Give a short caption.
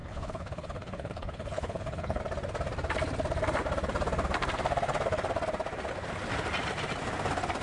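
A 15-inch-gauge miniature steam locomotive and its train running at speed, with steady repeating exhaust beats and wheels clattering over the rail joints.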